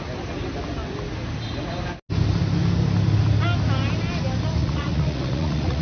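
Steady low rumble under indistinct voices, cutting out completely for a moment about two seconds in.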